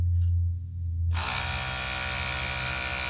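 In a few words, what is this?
desoldering gun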